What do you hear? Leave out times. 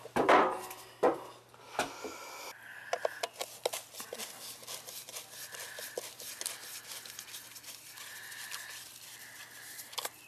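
Metal hand tools clicking and clinking: a socket on an extension being worked against a brass outside sill faucet's fittings, in many short irregular clicks.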